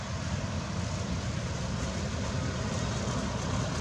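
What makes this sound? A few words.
background noise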